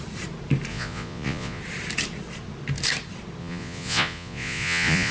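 Hands rubbing, smoothing and handling a diamond painting canvas on a wooden table: scattered light taps and crinkles, with a longer rustle about four and a half seconds in as the canvas is slid and turned on the table.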